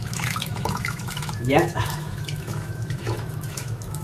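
Water splashing and spattering as a jet from a small submerged 12 V brushless DC pump sprays across a basin and onto a tiled wall.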